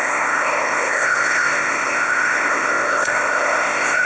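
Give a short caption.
Boeing 747-400's four turbofan engines whining at low taxi thrust as the airliner rolls closer, slowly growing louder.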